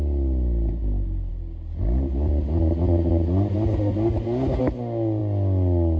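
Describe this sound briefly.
Mazda 6 with an aftermarket cat-back exhaust, parked and free-revving from idle. First a string of short blips to about 2,000 rpm.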